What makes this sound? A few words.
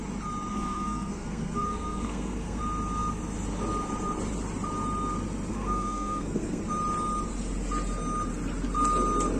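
backhoe loader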